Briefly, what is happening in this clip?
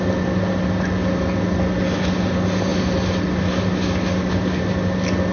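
Steady low electrical or mechanical room hum.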